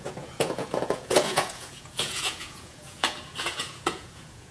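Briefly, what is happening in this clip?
Rigid cardboard gift box and lid being handled: a series of light knocks and taps as the lid is lifted off and stood up.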